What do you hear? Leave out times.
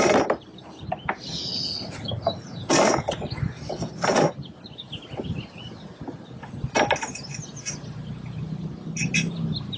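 Hard plastic rifle case knocking against the roof rack as it is handled into position: a series of irregular sharp knocks, about seven of them.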